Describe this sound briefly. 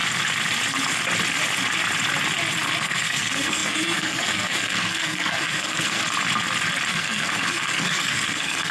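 Coated chicken satay skewers deep-frying in hot oil in a metal kadai: a steady, dense crackling sizzle. A slotted spatula moves through the oil turning the skewers, with a few light knocks against the pan.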